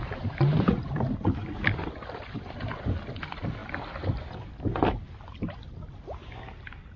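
Irregular knocks and rattles aboard a pedal-drive fishing kayak as a trolling rod is worked out of its rod holder, over a steady low rumble of water and wind. The knocks thin out near the end.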